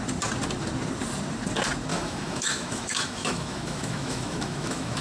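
A roller blind's headrail end being pushed and seated into its wall bracket by hand: a series of sharp plastic clicks and knocks, bunched in the first three and a half seconds.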